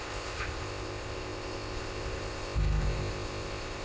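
Steady electrical mains hum with hiss from the microphone and sound system, with no speech.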